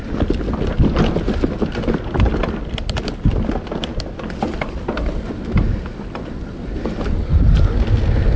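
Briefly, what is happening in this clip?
Mountain bike riding down a dry dirt trail: a continuous rumble of tyre and wind noise with many short rattles and knocks as the bike goes over bumps.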